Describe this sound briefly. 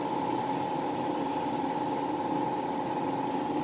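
Air compressor running steadily while a gravity-feed spray gun hisses, spraying primer.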